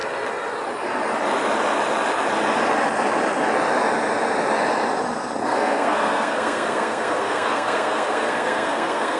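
Hose-fed propane torch burning with a loud, steady rushing flame as it heats a bamboo cane; the noise stops abruptly near the end.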